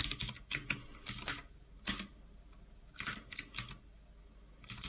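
Keystrokes on a computer keyboard, typed in short runs of clicks with pauses between.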